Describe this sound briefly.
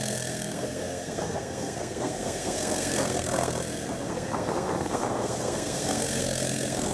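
ATV engines running: one idling steadily close by, with another ATV's engine running as it spins donuts in circles on snowy dirt.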